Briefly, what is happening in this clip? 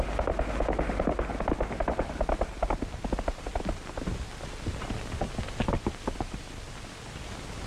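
A rapid, irregular clatter of sharp clicks over a steady hiss.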